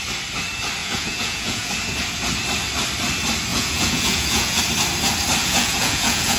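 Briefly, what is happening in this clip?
Level crossing warning alarm sounding in a repeating pattern.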